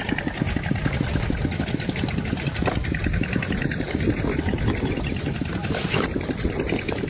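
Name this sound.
engine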